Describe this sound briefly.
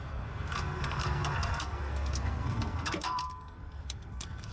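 Scattered metallic clinks, taps and knocks of hand tools working on a car's exhaust underneath, over a steady low rumble.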